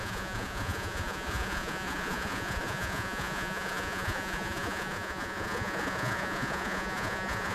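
Loud, steady rush of a fast-flowing waterfall in spate, water pouring and crashing without a break.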